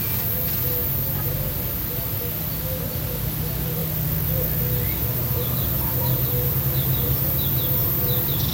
Soundscapes > Nature
Corfu - Quiet Morning, Corfu Village
village, rural, corfu, calm